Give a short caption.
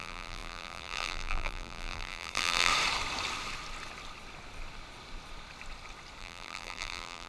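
Sea water washing and sloshing close by.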